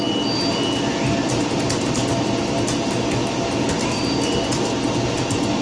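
AMD K5 desktop PC running: a steady hum, with scattered sharp clicks and a few short, high beep-like tones.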